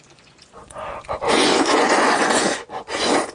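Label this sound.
eating noodles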